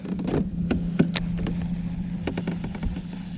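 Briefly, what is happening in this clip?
Knocks and rustling over a low rumble.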